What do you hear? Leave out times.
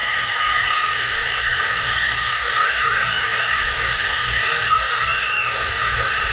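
Steam wand of a Galanz 2-in-1 pump espresso machine frothing milk: a steady, loud hiss laced with high-pitched whistling tones as steam is injected into the milk, over a low hum.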